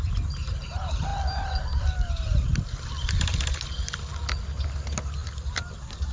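Low wind rumble on the microphone, with a distant rooster crowing once about half a second in. Scattered sharp clicks and rustles come from the rod and reel being handled in the vegetation, clustered about halfway through.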